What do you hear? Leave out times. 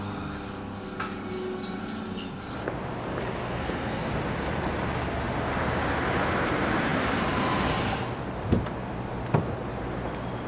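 A car drives up and stops.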